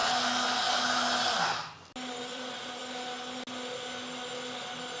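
Small battery-powered portable USB blender running with plain water in the jar: a steady motor hum with a whirring of the blades. The sound drops out for a moment about two seconds in, then the same steady hum carries on a little quieter.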